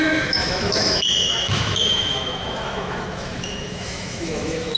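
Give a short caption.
A basketball thudding on the hardwood gym floor a few times.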